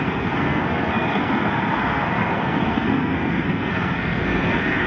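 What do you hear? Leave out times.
F-35B's F135 jet engine and lift fan running steadily at hover power as the jet hovers and descends for a vertical landing.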